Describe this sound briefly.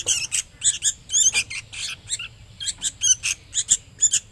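Sooty-headed bulbul (kutilang) fledglings giving begging calls.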